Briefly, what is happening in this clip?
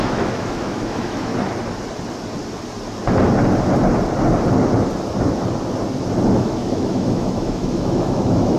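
Thunder.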